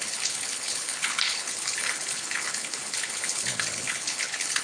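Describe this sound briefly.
Heavy rain falling on a paved lane, with water running over the ground: a steady hiss thick with the splashes of close drops.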